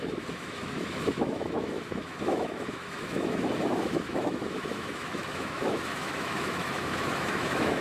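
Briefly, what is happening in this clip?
Kubota DC-105X crawler combine harvester running at work.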